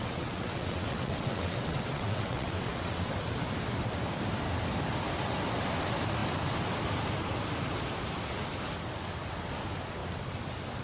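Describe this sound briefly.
A steady rushing noise with no tone in it, swelling and easing slowly a few times.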